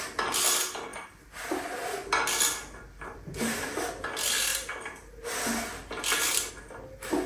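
Ratchet on the crankshaft bolt of a BMW S38B36 engine being turned over by hand: faint metallic clicks and clinks about once a second as the handle is swung.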